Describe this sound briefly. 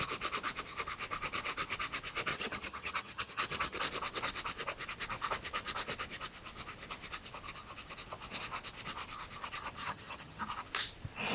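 Coloured pencil shading on paper.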